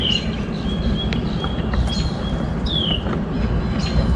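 A bird calling: a short, clear whistle that falls in pitch, heard twice about three seconds apart, with thinner high chirps between.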